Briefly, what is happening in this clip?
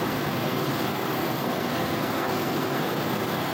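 Steady whirring hiss of a fan or air handling, with a faint steady hum and no change throughout.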